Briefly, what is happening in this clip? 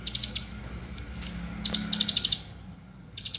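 Plain prinia (ciblek sawah) singing.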